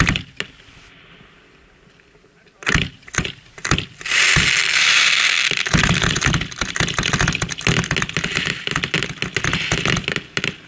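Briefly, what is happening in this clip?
Aerial fireworks at close range: a few separate sharp bangs.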